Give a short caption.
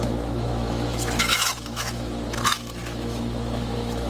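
12V vibrating motor bolted to a bucket classifier humming steadily while shovelfuls of gravelly pay dirt are tipped in, stones clinking and scraping through the screen.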